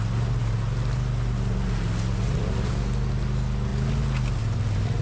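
Off-road vehicle engine running steadily at low revs, easing off slightly near the end.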